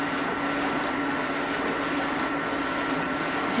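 Airwren LED UV flatbed printer running as it prints: a steady whir from the print carriage shuttling back and forth over the bed, with a faint high whine and a soft swish repeating about every two-thirds of a second.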